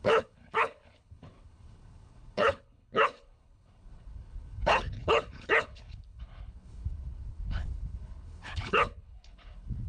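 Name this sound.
dog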